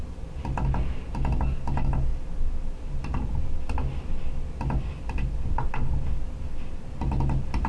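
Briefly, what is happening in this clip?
Small pushbutton keys on the relay computer's hex keypad being pressed in quick, irregular runs of clicks, like typing, as program bytes are keyed in and deposited into memory one address after another.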